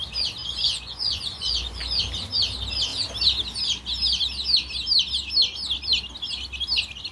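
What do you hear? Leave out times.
A flock of young chicks peeping nonstop.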